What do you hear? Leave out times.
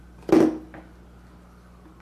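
One-handed bar clamp being fitted across wooden boards.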